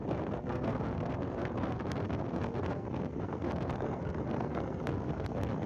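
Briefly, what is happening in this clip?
Wind rushing and buffeting over the microphone of a camera in a moving vehicle, with steady road noise beneath and short crackles throughout.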